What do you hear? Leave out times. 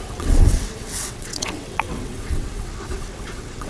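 Pen writing on a paper workbook page in faint, short strokes.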